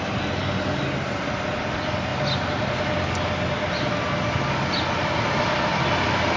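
Fire truck's diesel engine running as it approaches, a steady rumble growing slowly louder.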